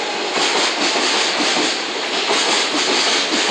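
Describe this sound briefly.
Freight train's container flatcars rolling past close by.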